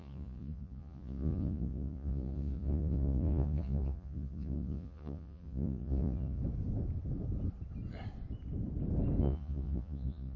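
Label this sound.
wind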